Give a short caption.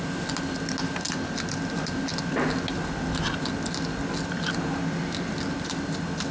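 Hedgehog crunching dry cat kibble.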